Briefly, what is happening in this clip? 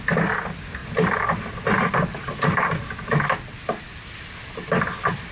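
Manual lever-pump backpack sprayer being worked while spraying fruit trees.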